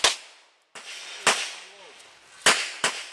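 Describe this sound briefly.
A shot-timer start beep.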